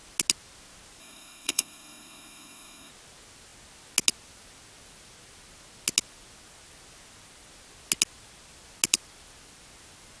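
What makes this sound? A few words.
computer mouse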